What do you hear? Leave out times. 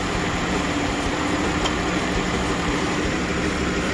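Dodge Journey engine idling steadily, running warm so that air can bleed out of the cooling system after a thermostat replacement.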